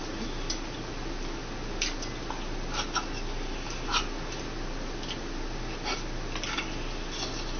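A metal fork scraping and clinking against a china plate in several short, scattered strokes as a pancake is cut, over a steady low hum.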